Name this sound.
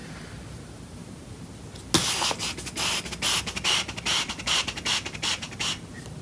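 rustling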